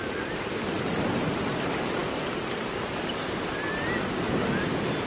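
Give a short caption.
Steady rushing water from a nature-sounds track of surf and waterfall.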